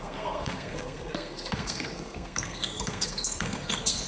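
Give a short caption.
Basketball being dribbled and bouncing on a hardwood gym floor in irregular thuds during a pickup game, with players' shouts and chatter ringing in the large hall.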